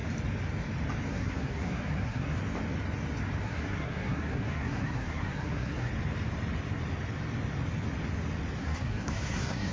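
Steady low rumbling background noise, even in level throughout, with a few faint ticks.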